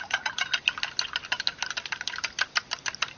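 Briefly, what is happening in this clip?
Raw egg being beaten with wooden chopsticks in a stainless-steel mug.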